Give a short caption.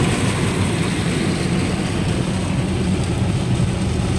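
Automatic car wash running, heard from inside the car: water spraying over the windscreen and spinning cloth brushes against the body over a steady low machinery drone.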